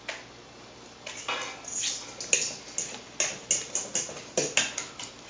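Utensils clinking and tapping against a bowl while guacamole is being mixed: after a quiet second or so, an irregular run of sharp clicks, several a second, that stops near the end.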